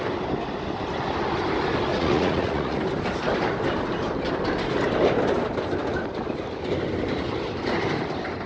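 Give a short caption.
Heavy goods trucks passing close by on a rough road.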